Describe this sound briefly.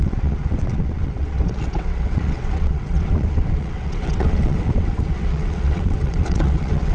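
Steady wind rumble on the microphone of a camera mounted on a road bike racing at about 20 mph, with a few faint clicks.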